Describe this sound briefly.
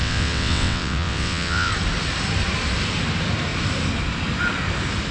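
Steady low rumble of city traffic mixed with wind buffeting the microphone, with a few faint, short bird chirps over it.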